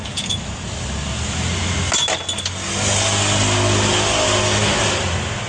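Hand tools on a Mitsubishi 4D56 engine's cylinder head as its head bolts are being loosened: a few light clicks, then one sharp metal clank a little before the middle. Right after, a motor vehicle's engine drones steadily for about two and a half seconds, then eases off.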